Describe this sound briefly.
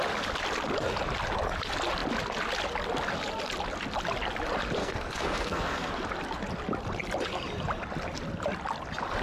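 Lake water splashing and sloshing close to the microphone as a swimmer paddles at the surface, with many small, sharp splashes.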